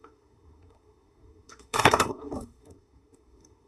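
A few light clicks, then a short, loud metallic clatter about two seconds in, from a small hand tool and switch hardware being handled on the work table during wiring.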